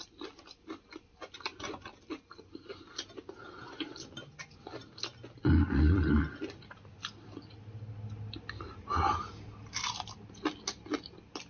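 Close-up chewing of fried catfish nuggets: soft crunching of the breaded crust and wet open-mouth lip smacking, as many short clicks. There is a brief louder low sound about five and a half seconds in.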